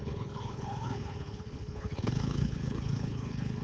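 Small motor scooter engine running with an even low pulsing, getting louder about two seconds in as it is throttled up.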